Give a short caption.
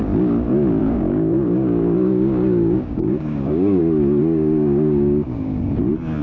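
Motocross bike engine heard close up from the bike, running hard on a muddy track.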